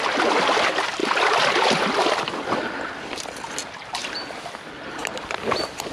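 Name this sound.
stream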